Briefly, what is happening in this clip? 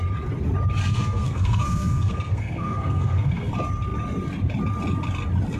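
A car's warning chime beeping steadily from inside the cabin.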